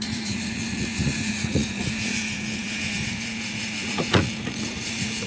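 A fishing reel's line-out clicker buzzing steadily as a hooked sturgeon pulls line. It starts abruptly about a third of half a second in, over the low steady hum of the boat's idling engine. A single knock comes about four seconds in.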